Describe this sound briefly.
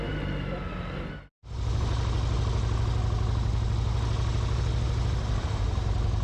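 Harley-Davidson touring motorcycle's engine running while riding, recorded from a camera mounted low on the bike.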